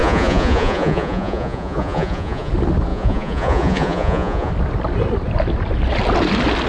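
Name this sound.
water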